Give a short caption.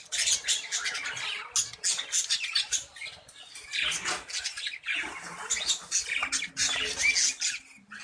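A flock of budgerigars chattering continuously with quick chirps, warbles and squawks.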